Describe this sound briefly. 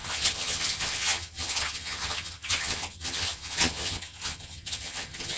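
Irregular rustling and crinkling with many light clicks and taps, over a steady low hum.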